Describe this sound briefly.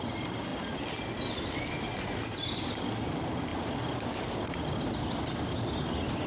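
Woodland ambience.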